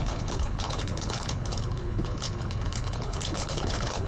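A stack of Upper Deck hockey trading cards being flipped through by hand: quick, irregular light clicks and slides of card stock against card stock.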